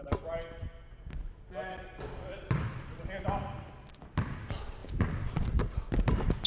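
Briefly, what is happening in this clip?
Basketball dribbled on a hardwood gym floor: many sharp bounces scattered throughout, mixed with voices.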